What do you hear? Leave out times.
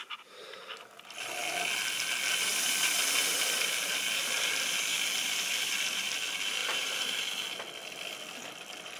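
Model train running on OO-gauge track: the small electric motor whirs and the wheels click over the rail joints.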